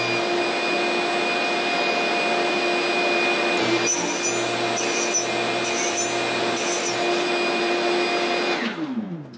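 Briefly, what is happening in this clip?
Radial arm saw with a thin fret-slotting blade running with a steady high whine while it cuts fret slots into a glued-on fretboard. The cuts come as a quick, even series of repeated strokes, pause briefly.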